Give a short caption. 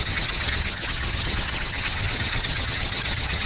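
Emery cloth being pulled rapidly back and forth around the brass shaft sleeve on a Bell & Gossett Series 80 pump motor shaft, a steady, fast rasping. It is buffing paint and buildup off the sleeve to leave a clean surface for the new seal.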